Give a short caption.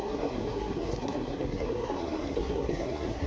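Express passenger coaches passing at about 120 km/h, wheels running on the rails with a steady rumble and rattle. Over it.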